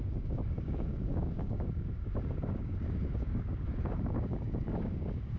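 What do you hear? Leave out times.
Wind rumbling and buffeting on the microphone of a moving Honda Pioneer side-by-side, with the vehicle's running noise underneath; loud and steady throughout.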